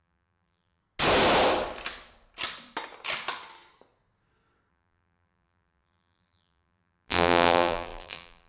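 Two suppressed shots from a Savage 110 Storm bolt-action rifle in 6.5 Creedmoor, about six seconds apart. Each shot is followed by a few sharp metallic clacks as the bolt is worked and the spent case is ejected.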